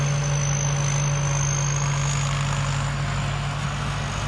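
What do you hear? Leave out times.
2017 Sitcharoen rice combine harvester running while it harvests: a steady low engine drone with a high whine above it that wavers in pitch.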